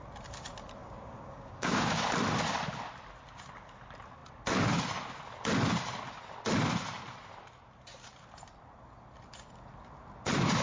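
Shotgun firing seven shots, each a sharp bang with a short echoing tail. One comes about one and a half seconds in, then three about a second apart, then a pause, then three more in quick succession near the end.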